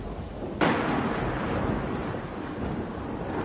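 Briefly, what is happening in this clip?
Thunder over steady rain.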